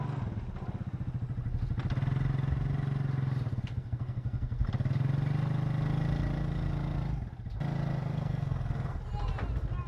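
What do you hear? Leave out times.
ATV (four-wheeler) engine running and revving as it is driven up the ramp gate onto a utility trailer, its drone rising and easing off with the throttle.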